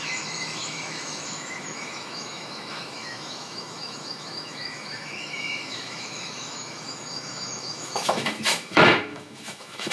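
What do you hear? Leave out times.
Outdoor ambience of many small birds chirping over a steady background hiss.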